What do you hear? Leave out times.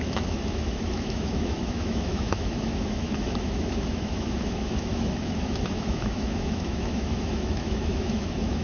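Fast-flowing river water rushing steadily, with faint scattered ticks of raindrops.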